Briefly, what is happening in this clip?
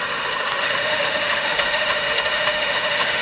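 Benchtop milling machine (Grizzly G0704) running an end mill through a steel brake caliper bracket, milling out the clip groove for more clearance.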